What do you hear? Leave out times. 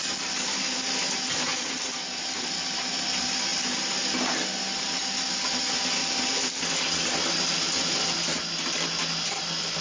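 Meccano marble machine running: its motor and gearing whir steadily while glass marbles roll and click against the metal chutes and lifts.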